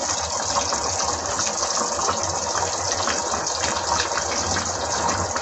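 Thin curry broth with green chickpeas and chicken boiling hard in a pot on a gas stove: a steady bubbling with many small pops.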